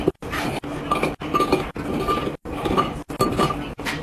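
Chocolate chip cookies being placed one after another into a glass jar, a series of light clinks and taps against the glass with a brief ring after several of them.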